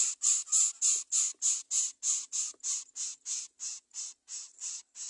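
Greater coucal nestlings begging at the nest: a rapid series of short rasping hisses, about three to four a second, growing fainter.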